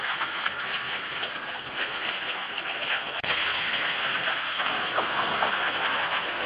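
Hornby model locomotive running on the track pulling a rake of wagons, a steady whirring of motor and wheels, with a single sharp click about three seconds in.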